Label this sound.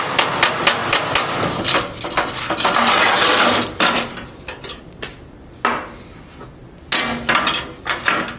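hammer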